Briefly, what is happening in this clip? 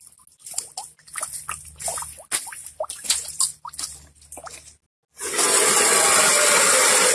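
A knife cutting into a skinned animal carcass on a plastic basket, with scattered sharp clicks and scrapes from the blade and hands.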